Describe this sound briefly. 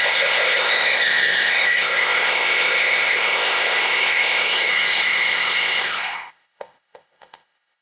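Presto Salad Shooter's small electric motor running with a steady whine while shredding cheese.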